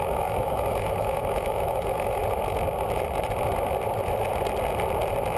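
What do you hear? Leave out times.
Steady wind rush buffeting a bike-mounted camera's microphone on a fast road descent at 20 to 30 mph.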